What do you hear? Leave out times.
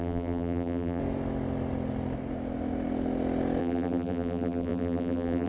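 Honda CRF1100L Africa Twin's parallel-twin engine pulling hard under acceleration.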